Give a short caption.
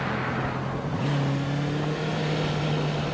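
Honda CB650R inline-four engine running at a steady cruise, with road and wind noise.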